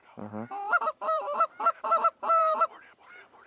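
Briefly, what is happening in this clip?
Canada geese honking.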